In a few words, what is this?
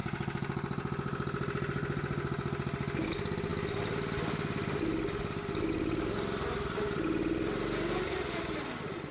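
go-kart engine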